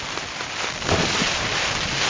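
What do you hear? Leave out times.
Knife slicing and chopping garlic cloves on a thin plastic cutting board.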